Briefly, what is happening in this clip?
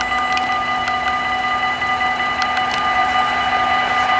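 Dutch level-crossing warning bells ringing steadily while the barriers are down.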